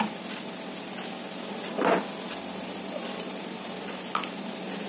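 Kitchen utensils knocking against a plastic mixing bowl: one loud single knock about two seconds in, with lighter clicks at the start and near the end.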